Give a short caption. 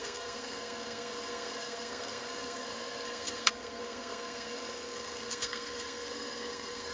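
A steady mechanical hum, with occasional sharp scrapes and clicks of a flat paint scraper working across painted poster board.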